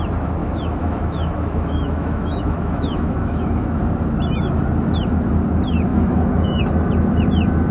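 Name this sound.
birds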